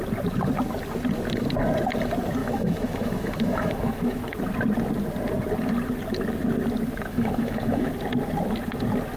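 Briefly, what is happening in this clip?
Muffled underwater sound as heard by a submerged camera: a low, steady rumble of moving water with scattered small clicks and knocks.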